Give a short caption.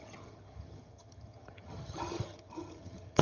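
A long cable being uncoiled and shaken out by hand: light rustling and handling noise.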